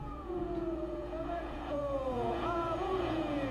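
Old TV broadcast sound of a football goal celebration: stadium crowd noise with long, drawn-out shouts that slide and mostly fall in pitch.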